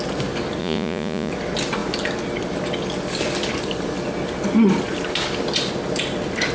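Close-miked eating sounds: wet chewing and lip smacks with scattered small clicks as seafood-boil shrimp and crab are eaten by hand. A short 'mm' comes about four and a half seconds in.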